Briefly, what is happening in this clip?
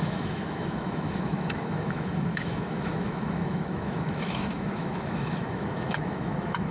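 A few sharp clicks of a utensil against a metal camping pot as food is eaten from it.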